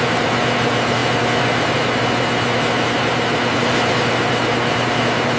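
Steady mechanical hum with hiss, the constant background drone of factory machinery.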